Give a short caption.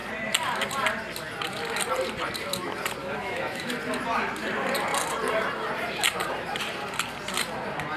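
Poker chips clicking as players handle and shuffle them at the table, many quick clacks scattered throughout, over a low murmur of chatter in the room.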